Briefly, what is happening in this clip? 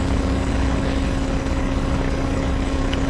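Room tone: a steady hum with a constant low drone and hiss, unchanging throughout, with a few faint ticks scattered through it.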